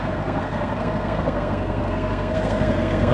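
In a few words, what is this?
outboard motor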